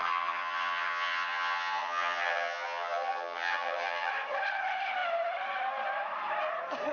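A sedan's tyres squealing as it slides sideways in a drift on asphalt: a long, wavering screech that bends up and down in pitch, with a brief break about six and a half seconds in.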